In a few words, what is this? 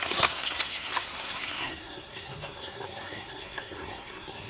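water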